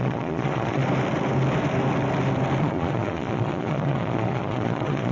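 Steady road and engine noise heard from inside a moving car on a wet highway: an even rush of tyre and wind noise over a constant low drone.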